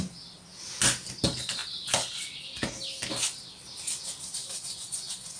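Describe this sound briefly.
Thin wooden rolling pin rolling out small balls of soft yeast dough on a table: a soft rubbing swish of the pin over the floured dough, broken by scattered light knocks and clicks as the pin and hands meet the table.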